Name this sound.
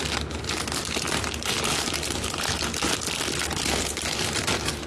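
packaging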